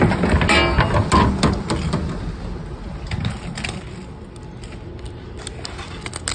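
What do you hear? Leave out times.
Vending machine being used over a steady low rumble: scattered sharp clicks and knocks.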